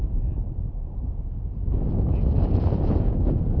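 Wind rushing over the camera microphone in flight: a steady low rumble that grows louder and brighter about halfway through.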